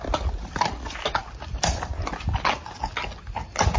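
Horse's hooves clopping on a concrete yard at a walk, irregular sharp knocks about every half second as the horse is led round.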